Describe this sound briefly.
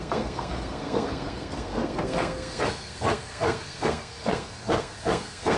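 Steam locomotive A 428, a 1909 engine, working hard upgrade.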